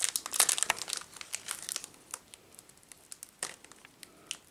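Foil wrapper of a Pokémon card booster pack crinkling and crackling as fingers work at its sealed top edge, struggling to tear it open. A dense run of crackles over the first two seconds or so thins to a few scattered ones.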